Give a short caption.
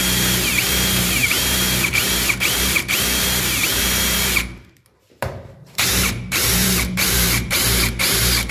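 Power drill boring into a brass euro-profile lock cylinder along its pin line.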